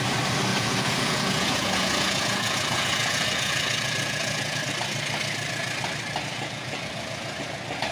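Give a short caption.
Diesel-electric locomotive under full power, pulling a passenger train away up a rising grade.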